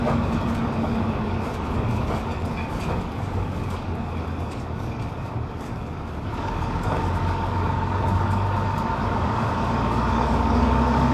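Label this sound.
bus engine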